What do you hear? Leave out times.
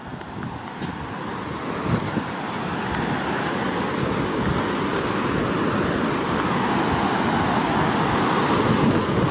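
Rushing water of a swollen, muddy river running over rocks, growing steadily louder.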